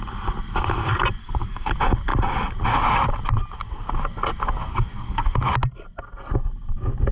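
Jet boat speeding along a river, heard from an open boat-mounted camera: low rumble and wind buffeting the microphone, with irregular knocks as the hull hits the water. A gush of spray hiss about two and a half seconds in.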